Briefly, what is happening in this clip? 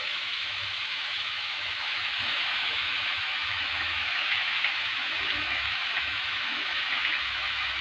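Grated bottle gourd frying in hot ghee in a pan: a steady sizzling hiss with a few faint crackles.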